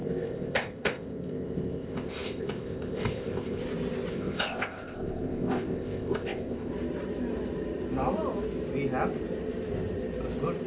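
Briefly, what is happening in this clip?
Steady mechanical hum of a commercial kitchen, with scattered knocks and clatter of utensils and dishes on a stainless-steel counter.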